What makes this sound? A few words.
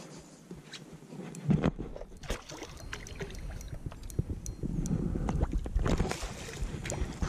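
fish splash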